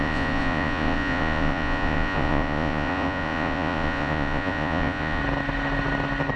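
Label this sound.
rally car engine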